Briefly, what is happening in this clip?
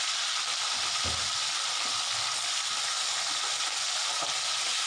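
Pieces of bhola fish, rubbed with salt and turmeric, frying in hot mustard oil in a kadai: a loud, steady sizzle.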